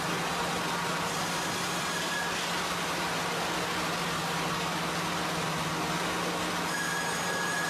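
Sawmill machinery running steadily: a constant mechanical hum and noise from the saw line and roller conveyor, with brief high whines about three times.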